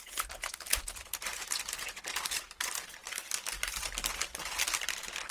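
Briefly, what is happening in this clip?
Metallised anti-static shielding bag crinkling as it is handled and opened, a dense run of small, sharp, irregular crackles.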